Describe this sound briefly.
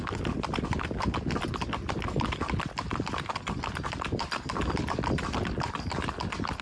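Hooves of a Tennessee Walking Horse striking asphalt pavement in a steady, even four-beat walking gait, a continuous run of clip-clop hoofbeats.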